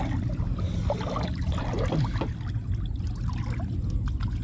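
River water trickling and sloshing around a person standing chest-deep in it, with small irregular splashes.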